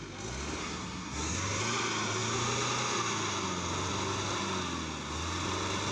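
Off-road buggy's engine revving hard while driving through river water, its pitch rising and falling in several surges.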